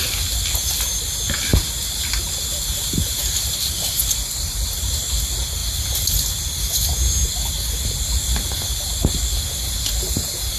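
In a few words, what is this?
insects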